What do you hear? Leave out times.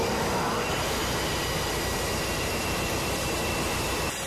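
Jet engines of carrier-based F/A-18 Super Hornets running on the flight deck. The noise is steady with a high turbine whine that shifts slightly in pitch, and the level jumps at several cuts.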